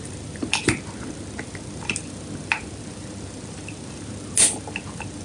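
Picking tools working inside a Chubb Cruiser 5-lever padlock: a few faint, scattered metallic clicks, then one sharper click about four and a half seconds in.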